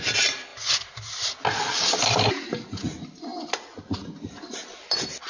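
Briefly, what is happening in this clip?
Hand work on a truck clutch assembly: scattered metallic scrapes, rubbing and clicks as tools and a splined clutch-centering shaft are handled at the flywheel.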